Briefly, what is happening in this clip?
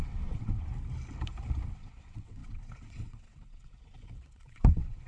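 A kayak moving down a flowing river: water rushing and lapping against the hull with a steady low rumble.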